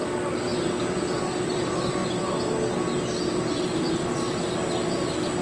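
Steady hum of arena background noise with small birds chirping faintly and repeatedly throughout.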